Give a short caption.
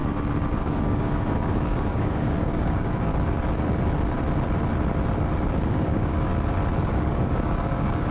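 Bajaj Pulsar NS400Z's single-cylinder engine held at steady high revs at about 145–150 km/h, under heavy wind rush on the microphone.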